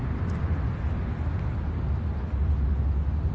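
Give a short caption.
Outdoor background noise: a steady low rumble with faint, scattered ticks.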